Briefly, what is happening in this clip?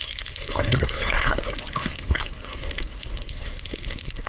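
Underwater sound recorded through the camera: a low, uneven water rush with irregular sharp clicks and cracks, a few of them much louder than the rest.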